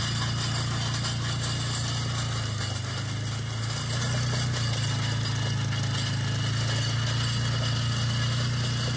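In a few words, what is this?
ATV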